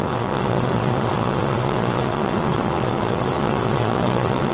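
Tracked excavator's diesel engine running steadily, a continuous low drone with a thin steady tone above it.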